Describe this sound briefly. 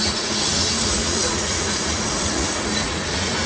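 A loaded coal train's cars rolling past on steel wheels, a steady rumble with high-pitched wheel squeal coming and going.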